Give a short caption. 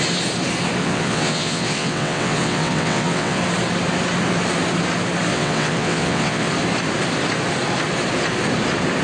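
Heidelberg Speedmaster XL 75 Anicolor sheetfed offset press running: a loud, steady mechanical rush.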